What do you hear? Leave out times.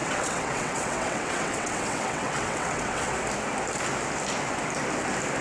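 Rubik's cube being turned by hand, its layers giving faint irregular clicks.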